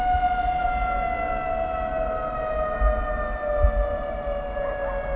Koscielisko, Chotaz Bor, firefighter siren at night
8 September 2011